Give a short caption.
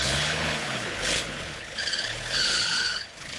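Small four-wheel-drive off-roader's engine revving up and down under load as it crawls over rough ground.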